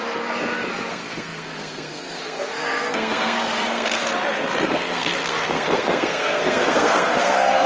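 Racing superbike engines at high revs, the note rising and falling with throttle and gear changes as the bikes pass. Near the end one engine climbs in pitch as it accelerates.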